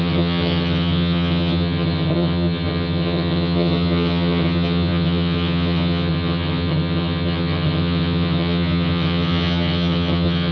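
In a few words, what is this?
motorcycle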